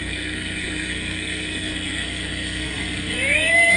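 A boat engine runs steadily under the rush of water along the hull. About three seconds in, a second, higher engine note rises in pitch and then holds as a large speedboat passes close at high speed.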